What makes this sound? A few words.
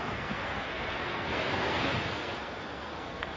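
ocean waves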